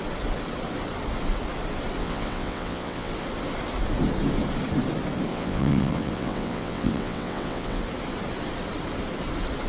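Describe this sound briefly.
Steady rain falling on pavement.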